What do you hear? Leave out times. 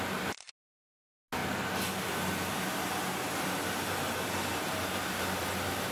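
Steady machinery hum over an even noise bed, with a few constant tones.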